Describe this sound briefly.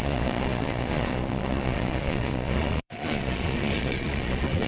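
Indian Railways express train running along the track: a steady loud rumble of wheels and coaches with a clickety-clack over rail joints.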